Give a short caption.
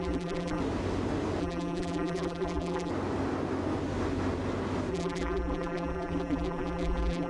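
Steady drone of a passenger ferry under way: a low engine hum with an even rushing noise of water and air over it.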